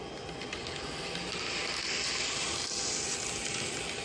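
N scale Kato-built Atlas EMD SD7 model locomotive running along the track: a faint, steady whir of its small motor and wheels on the rails, growing a little louder in the middle, with a few light clicks.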